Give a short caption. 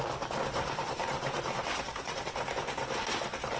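Pencil scratching back and forth across paper pressed against a baby gate, making a texture rubbing while the paper is slid along.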